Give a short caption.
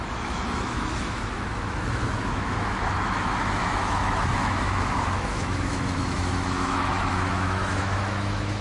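Road traffic.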